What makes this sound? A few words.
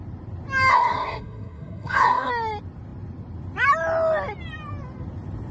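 cat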